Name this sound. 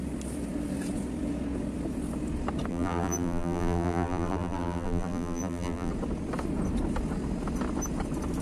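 excavator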